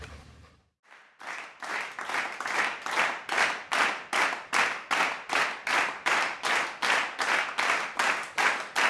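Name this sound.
crowd applause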